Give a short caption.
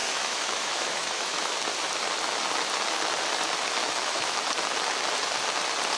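Steady rain falling through the forest.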